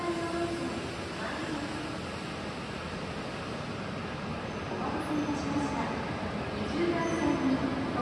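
E6-series shinkansen train running along the platform, a steady rolling rumble of wheels and running gear that grows a little louder in the second half.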